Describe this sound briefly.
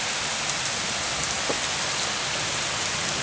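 Heavy thunderstorm rain falling steadily, a dense even hiss with a few single sharp ticks.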